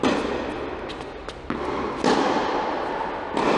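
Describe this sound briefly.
Tennis rally.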